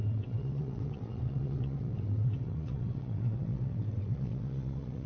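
Road noise heard inside a moving car's cabin: a steady low rumble from the engine and tyres at highway speed. Faint light ticks come through during the first few seconds.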